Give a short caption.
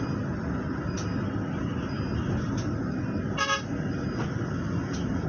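Steady engine and tyre rumble heard from inside a passenger bus cruising on an expressway.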